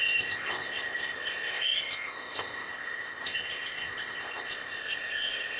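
Small cage birds chirping, short high tweets and whistles over a steady high-pitched whine that runs throughout.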